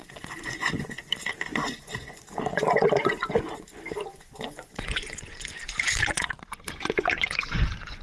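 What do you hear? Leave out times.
Underwater sound of a freediver's dive heard through the camera's underwater housing.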